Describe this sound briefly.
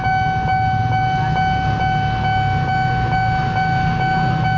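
Level-crossing warning alarm sounding one steady, unbroken high tone over a low engine rumble.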